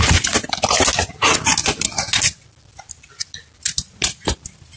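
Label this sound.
puppy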